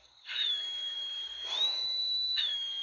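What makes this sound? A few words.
alarm whistle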